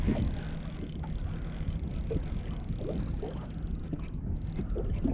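Wind on the microphone and water washing against the hull of a small boat at sea, a steady low rush.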